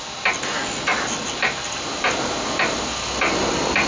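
Steady mechanical ticking: seven short, evenly spaced ticks, a little under two a second.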